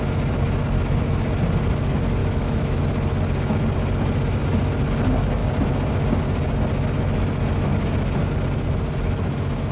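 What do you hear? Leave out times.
Semi truck's diesel engine running steadily under way, a continuous low drone with road noise.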